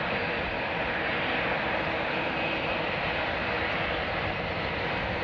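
Airliner engines running with a steady, even rushing noise and a faint whine, holding level throughout.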